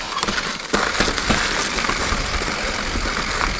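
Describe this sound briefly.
Full-suspension mountain bike, a Giant Reign 29 enduro bike, rolling along dirt and rock singletrack: a steady hiss of tyre noise and rattle, with occasional sharp clicks and knocks from the bike over bumps and a couple of low rumbles.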